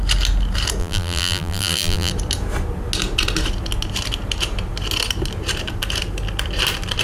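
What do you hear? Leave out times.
Small screws being undone with a hex key from the metal shell of an HPA airsoft engine: faint, irregular little clicks and scrapes of metal on metal.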